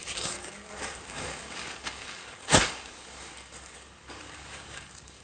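Thin plastic bag rustling and crinkling as it is handled and pulled open, with one sharp, louder crackle a little under three seconds in.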